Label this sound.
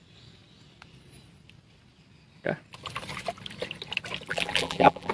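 water splashing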